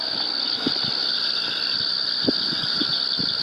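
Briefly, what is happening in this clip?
A chorus of night insects trilling steadily and high-pitched, with a few faint soft taps underneath.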